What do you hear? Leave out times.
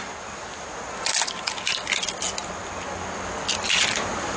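Raw eggs cracked open one after another over an earthenware bowl: sharp taps and cracks of eggshell breaking.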